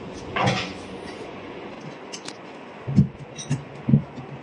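A few light knocks and clicks from a metal TV wall bracket being set and shifted against a wooden wall panel. A short rustle comes near the start, and scattered taps follow in the second half.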